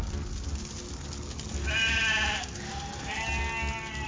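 Sheep bleating twice, long wavering calls about two and three and a half seconds in, over a heavy low rumble of fire.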